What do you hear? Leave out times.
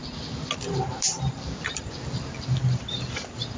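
Dry twigs and sticks being snapped by hand and laid for a campfire: irregular sharp cracks and snaps among light rustling of dry wood and leaves.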